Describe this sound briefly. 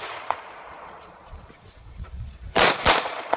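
Three gunshots from a competitor's gun on a shooting stage. There is a single shot.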